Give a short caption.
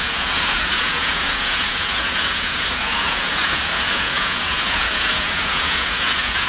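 Several 1/24-scale slot cars racing, their small electric motors whining and rising and falling in pitch over and over as they accelerate and brake through the corners, over a steady hiss.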